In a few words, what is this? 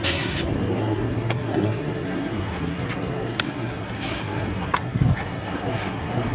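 engine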